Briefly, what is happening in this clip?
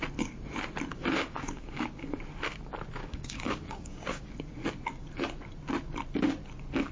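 A person biting and chewing chunks of white powdery ice.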